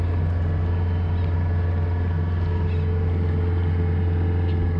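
Yamaha 90 hp four-stroke outboard running steadily under load while towing a shrimp trawl net: a constant low drone that holds one pitch.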